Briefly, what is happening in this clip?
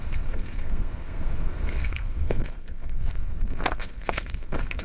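Footsteps scrambling over rock and a log, with irregular knocks, scrapes and rustling, over a constant low rumble on the microphone.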